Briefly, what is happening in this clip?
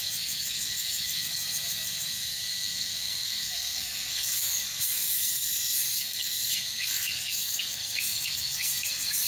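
Steady chorus of insects with a fast pulsing high buzz and a thin steady whine.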